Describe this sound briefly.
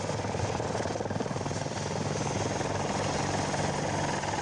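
AH-64 Apache attack helicopter flying close: the deep throb of its four-blade main rotor together with the rush and whine of its twin turboshaft engines.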